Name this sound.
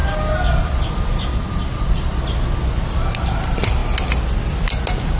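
animal calls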